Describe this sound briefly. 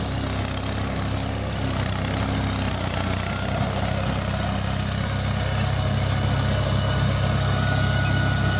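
Captain 25 hp mini tractor's diesel engine running steadily under load while driving a Captain mini rotavator through the soil.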